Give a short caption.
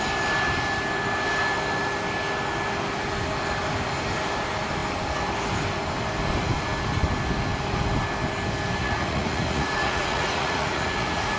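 Airbus A319 airliner's turbines whining steadily at the stand, a continuous hiss with several constant high and middle tones, as for start-up before pushback.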